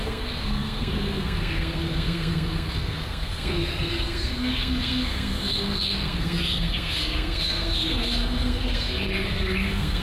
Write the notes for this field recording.
Waterfront Park, Birds singing, Traffic Sound, A distant ship whistle